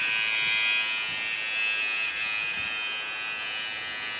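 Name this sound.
hair clippers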